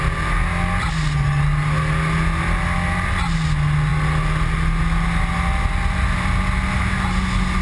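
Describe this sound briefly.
Ford Escort RS Cosworth's turbocharged 2.0-litre four-cylinder pulling hard on track. The engine note rises through each gear and drops sharply at the upshifts, with a few deeper dips under braking, over steady road and wind noise.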